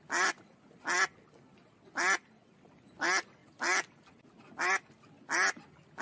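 A duck quacking: eight short, nasal quacks at uneven intervals, some close together in pairs.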